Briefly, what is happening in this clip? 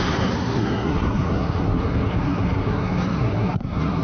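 Brushless electric motors of RC monster trucks whining, rising and falling in pitch several times as the trucks accelerate and back off on sand, over a steady hiss.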